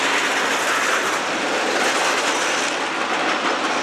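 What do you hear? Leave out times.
Dirt-track modified race cars' V8 engines running hard at racing speed as the field goes down the straight. The sound is loud and steady throughout.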